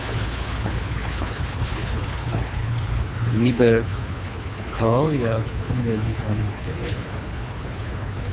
walking on Karl-Liebknecht-Str, Aporee workshop
radio aporee sound tracks workshop GPS positioning walk part 2